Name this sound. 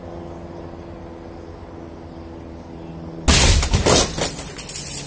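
airbag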